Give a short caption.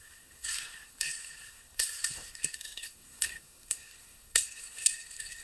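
Hot Wheels die-cast Porsche 944 Turbo toy car being handled and turned over in the fingers while its wheels are checked for roundness: faint scattered clicks and short bouts of light scraping.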